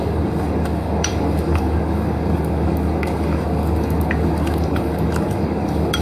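Spoon stirring a thick, wet hair paste of ground coffee, tea and sparkling water in a bowl: soft squelching with a few light clicks of the spoon on the bowl, over a steady low hum.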